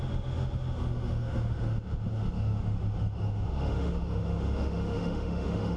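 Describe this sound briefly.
Honda VTR1000 SP1's 90-degree V-twin engine on a race track, heard from a camera on the bike, its revs rising and falling repeatedly through gear changes and corners.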